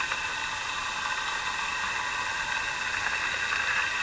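Steady underwater noise heard through a camera's waterproof housing: a faint, even hiss with a steady hum in it.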